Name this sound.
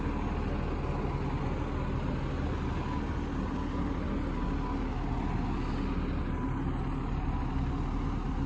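garbage truck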